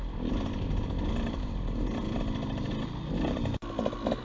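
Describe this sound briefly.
KTM 85 SX two-stroke motocross bike engine being ridden, its revs rising and falling again and again as the throttle is worked.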